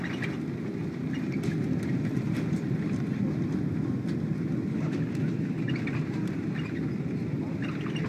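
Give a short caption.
Boeing 747 cabin noise during the landing rollout with spoilers raised.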